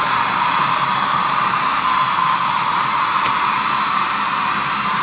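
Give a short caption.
PIKO H0-scale model of a PKP EU07 electric locomotive running with its onboard sound on: a steady, even whirring hiss from its small speaker.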